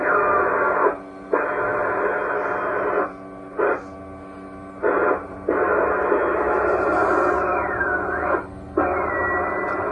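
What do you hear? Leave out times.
Loudspeaker output of a 1920s Atwater Kent TRF radio receiver as its tuning dial is turned: muffled, crackly broadcast sound and static that cut in and out many times.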